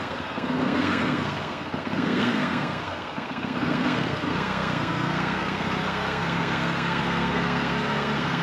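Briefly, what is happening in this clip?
Honda CRF450R dirt bike's single-cylinder four-stroke engine, warming up, revved in three short blips.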